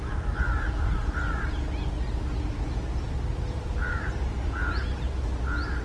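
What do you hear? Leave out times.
Birds calling: short harsh calls repeated in small clusters, with brief high chirps scattered between, over a steady low rumble.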